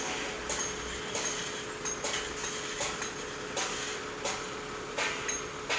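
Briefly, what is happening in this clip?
Steady hum of a heavy diesel engine running, over repeated sharp metallic clinks and knocks like hammer blows on steel.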